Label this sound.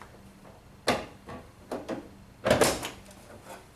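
tumble dryer door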